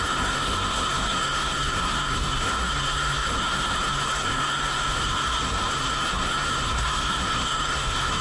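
Steady hiss of background noise, unchanging throughout, with no distinct sound in it.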